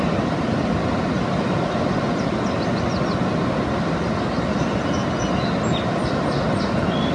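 Steady, even outdoor rushing rumble, with a few faint high chirps in the middle.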